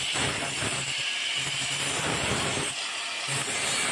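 Electric angle grinder running against the steel blade of a homemade grass cutter, grinding it sharp: a steady high whine over a harsh grinding noise.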